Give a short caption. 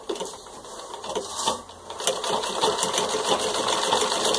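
1918 Singer 15-30 treadle sewing machine stitching through six layers of denim.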